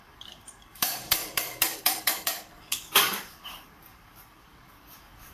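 Pipe wrench clinking against a steel truck wheel hub mounted on a lathe: a quick run of about eight metallic taps, then one louder clank a little after three seconds in.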